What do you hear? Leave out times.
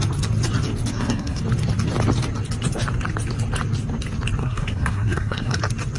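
A cat eating from a bowl: many small, irregular crunching clicks of chewing. A steady low hum runs underneath.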